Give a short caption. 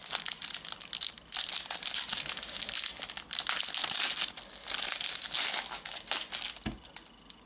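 A foil Panini Adrenalyn XL trading-card packet crinkling and tearing as it is ripped open by hand.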